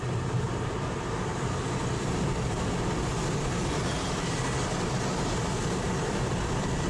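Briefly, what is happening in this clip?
Steady rush of wind and road noise inside a moving car at highway speed, over the low drone of its engine and tyres.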